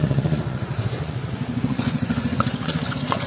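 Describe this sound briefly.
An engine idling close by with a steady fast pulse.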